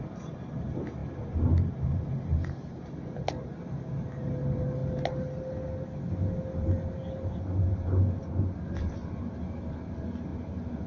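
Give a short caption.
Road and engine noise inside a moving vehicle: a steady low rumble and hum.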